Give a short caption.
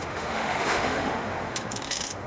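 Metal hand tools clinking and rattling in the spark-plug wells of a VW 2.0 TSI engine as a socket and extension are worked onto the plugs, in irregular clusters of sharp clicks.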